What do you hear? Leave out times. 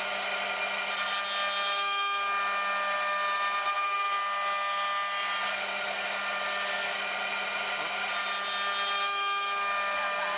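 CNC wood router spindles milling wood: a steady motor whine with the rasp of the cutters chewing through the timber.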